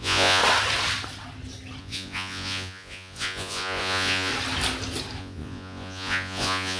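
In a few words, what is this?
water splashing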